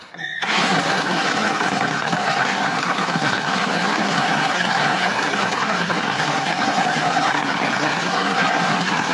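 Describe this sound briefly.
Cordless drill spinning a drum drain auger, feeding its steel cable into a clogged kitchen sink drain line.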